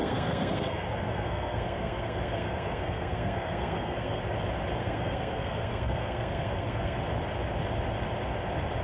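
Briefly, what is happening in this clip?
Steady, loud rumble of a tour boat's engine mixed with wind on the microphone, with a faint steady high whine.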